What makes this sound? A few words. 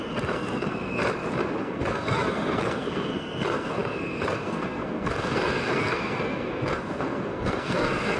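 firecrackers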